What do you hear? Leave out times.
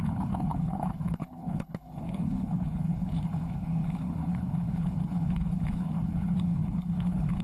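Steady low rumble of wind and road noise on a bike-mounted action camera while riding along a street.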